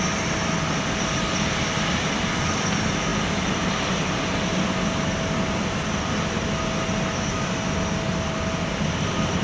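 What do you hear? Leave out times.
Airbus A350-900's Rolls-Royce Trent XWB jet engines running steadily at idle: an even rush of jet noise with a steady whine through it.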